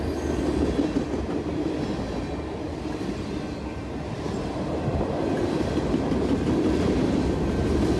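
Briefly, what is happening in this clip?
Freight cars of a CN freight train rolling past on jointed track: steel wheels on rail with a clickety-clack.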